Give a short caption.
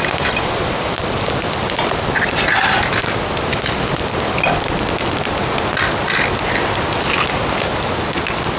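Dry grass tinder and kindling being handled at a fire pit: scattered sharp clicks and crackles, with a few short bouts of rustling.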